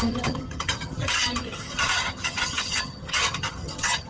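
Metal frame pipes clinking and knocking against each other as they are handled and fitted together, a series of sharp clanks at uneven intervals.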